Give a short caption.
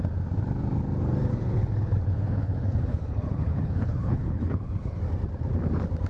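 Honda Africa Twin parallel-twin engine running steadily at low speed, heard from on the bike.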